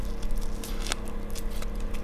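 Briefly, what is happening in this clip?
Kitchen prep on a bamboo cutting board: roasted peppers being handled and rubbed, with scattered small clicks.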